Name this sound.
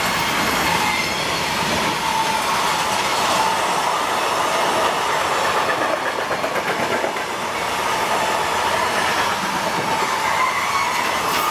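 freight train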